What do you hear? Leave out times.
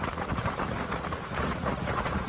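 Wind buffeting a phone's microphone on a moving motorboat: a steady, gusting rush, with the low running noise of the boat underneath.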